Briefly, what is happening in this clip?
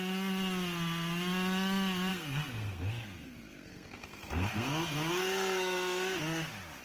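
Two-stroke chainsaw cutting into the base of a big standing oak at full throttle.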